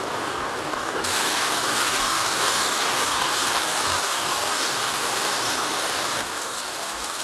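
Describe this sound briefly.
Chicken pieces and rice cakes in spicy sauce sizzling and bubbling in a cast-iron skillet.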